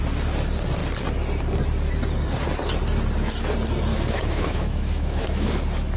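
Body-worn camera picking up handling noise as the wearer moves: irregular rustles and light clicks and clinks of clothing and gear, over a steady low hum.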